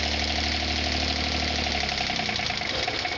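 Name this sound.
diesel engine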